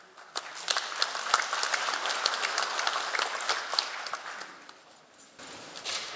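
Audience applauding: the clapping starts about half a second in, holds steady for a few seconds and dies away about four and a half seconds in.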